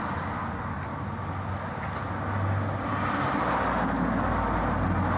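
A low steady hum under a background of even noise, growing louder through the second half.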